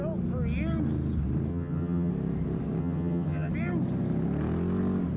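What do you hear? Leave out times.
ATV engine running under throttle on a rough dirt trail, its revs rising and falling over and over.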